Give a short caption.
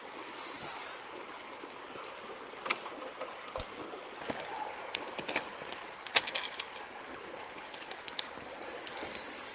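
Longboard wheels rolling on asphalt.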